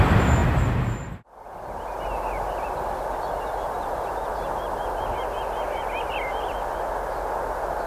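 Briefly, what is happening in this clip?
Freight train hauled by an ST44 diesel locomotive rumbling loudly past.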